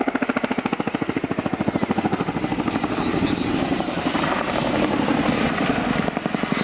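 Boeing Chinook HC4 tandem-rotor helicopter flying overhead, its two three-bladed rotors beating with a fast, regular blade slap of about eleven beats a second. The beat blurs in the middle and sharpens again near the end.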